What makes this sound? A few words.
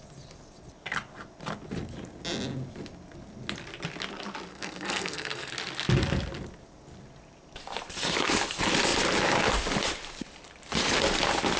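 packaging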